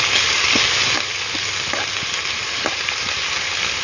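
Sliced vegetables sizzling in a pan over a wood fire, with a spoon stirring and clicking against the pan a few times.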